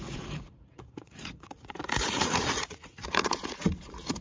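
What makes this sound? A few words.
paper tearing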